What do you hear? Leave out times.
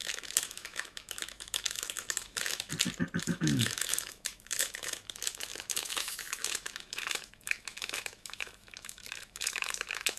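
Crinkly plastic wrapper of a chocolate-chip cookie packet being crumpled and pulled at by hand and with the teeth as he struggles to tear it open, making steady crackling throughout.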